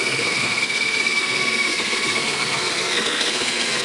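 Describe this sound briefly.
Power drill boring a 1-inch spade bit into a block of wood. It starts abruptly and runs steadily, its motor whine shifting in pitch a few times.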